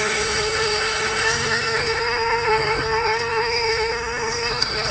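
Whine of a radio-controlled model paramotor's electric motor and propeller, a steady tone that rises slightly in pitch in the first two seconds as it is throttled up to climb.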